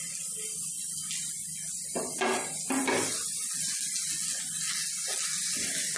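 Onions, chopped tomatoes and curry leaves sizzling in hot oil in a non-stick kadai, a steady hiss, while a spatula stirs them, with a couple of sharp knocks of utensil on pan about two seconds in.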